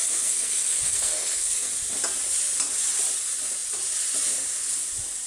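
Warm water sizzling as it hits a hot metal kadhai of roasted semolina and gram flour, while a slotted metal spatula stirs and scrapes the mixture into a paste. The hiss slowly dies down, with a few light scrapes of the spatula on the pan.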